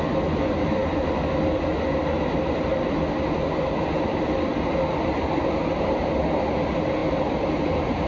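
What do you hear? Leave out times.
Prague Metro line A train running between stations.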